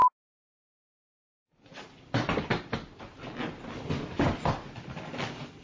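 A steady high beep cuts off just after the start, followed by about a second and a half of silence. Then a soft-sided fabric suitcase is handled and unzipped: rustling fabric, sharp clicks of the zipper and knocks against the case.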